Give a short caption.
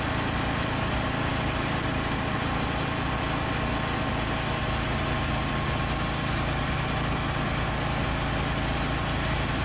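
A portable bandsaw sawmill running steadily while the band blade saws along a white oak log.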